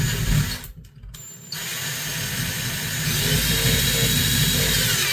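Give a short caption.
Cordless drill driving a screw up through a drywall patch into the ceiling: a few short, stop-start runs.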